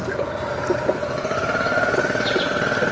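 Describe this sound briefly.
Water sloshing and splashing as hands grope through muddy water for catfish.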